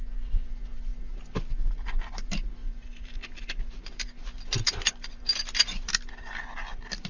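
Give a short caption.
Irregular light clicks, clinks and a couple of short scrapes of small metal parts being handled, as new clutch plates are fitted into a Kawasaki KLX110's clutch, over a steady low hum.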